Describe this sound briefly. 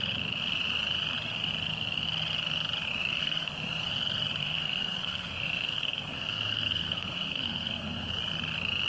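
A dense, continuous chorus of spring peepers: many high, short peeps rising in pitch, overlapping into one steady shrill sound.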